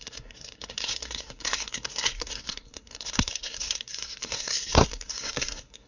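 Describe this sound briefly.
A trading-card pack's wrapper being torn open and crinkled by hand: a few light taps and clicks first.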